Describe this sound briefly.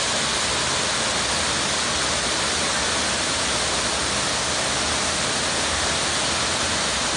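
Nabegataki waterfall, a wide curtain of water falling into its plunge pool, making a steady, unbroken rush.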